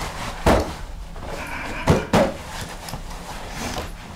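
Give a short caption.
Clothing rustling as a police uniform and vest are put on and adjusted.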